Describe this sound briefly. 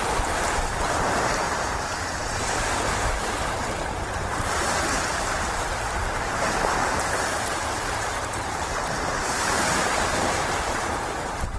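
Ocean surf.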